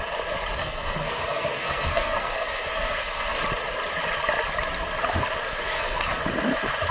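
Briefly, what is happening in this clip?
Underwater ambience of a swimming pool picked up by a submerged camera: a steady watery hiss and gurgle with several steady tones running through it and occasional faint clicks.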